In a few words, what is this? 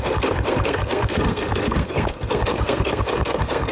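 hit-and-miss engine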